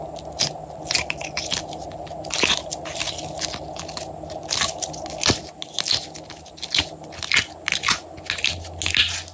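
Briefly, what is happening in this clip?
Fingers squishing and pulling pink slime out of a plastic tray, making sharp, irregular wet pops and crackles as air pockets burst.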